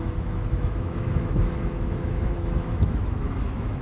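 2020 McLaren 720S Spider's 4.0-litre twin-turbo V8 running under way, with tyre and road rumble. The engine's steady tone fades out about two and a half seconds in.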